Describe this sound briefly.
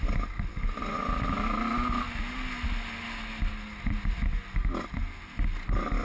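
Dirt bike engine heard from on board while riding a motocross track, its pitch climbing and dropping repeatedly as the throttle opens and closes, over heavy wind buffeting on the microphone.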